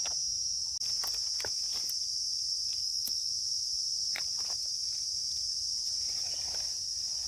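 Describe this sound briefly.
Insects droning steadily at one high pitch, with scattered light clicks and rustles.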